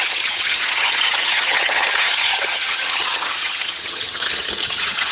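Water running out of a pipe onto garden soil and flowing along the furrows between rows of seedlings: a faint, steady splashing trickle.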